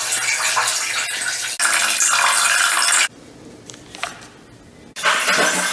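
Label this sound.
urination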